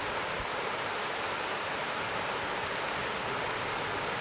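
Canal spill weir overflowing: a steady rush of water pouring over the edge of the pound into its grated drain.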